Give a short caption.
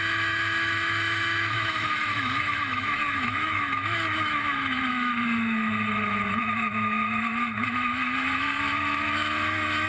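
Radical SR3 race car's engine heard from the cockpit at speed on track.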